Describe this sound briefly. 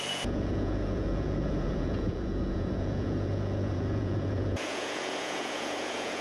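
Tu-95MS bomber's turboprop engines and contra-rotating propellers droning steadily, heard inside the aircraft in flight.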